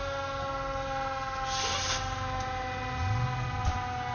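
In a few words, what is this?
siren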